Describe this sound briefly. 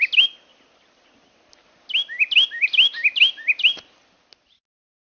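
A songbird singing two short phrases, each a quick run of repeated falling whistled notes in pairs.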